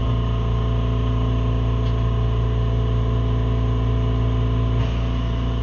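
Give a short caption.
Oxy-propane torch burning steadily, heard as a continuous low hum with a faint hiss while its flame is held against a test sample.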